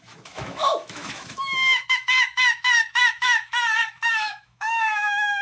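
An animal calling: a quick series of short, high, wavering cries, about three a second, then one long, held cry near the end.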